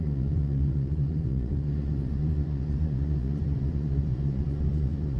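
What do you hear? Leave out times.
Cabin noise of a Boeing 747-8 on approach with its flaps extended: a steady low rumble of the GEnx engines and airflow, heard inside the cabin over the wing.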